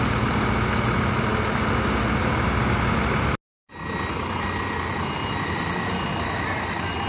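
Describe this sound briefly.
Diesel engine of a bus running as it pulls slowly away through standing water.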